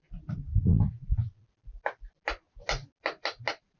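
Chalk writing on a blackboard: short sharp taps and scrapes of the chalk as characters are written, about five in quick succession in the second half. About a second in there is a low muffled sound, the loudest thing in the stretch.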